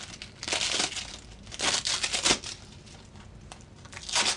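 Hook-and-loop (Velcro) strips being pulled apart by hand: three short rips.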